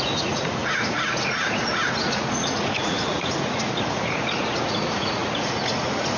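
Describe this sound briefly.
Wild birds calling: a run of short down-slurred chirps.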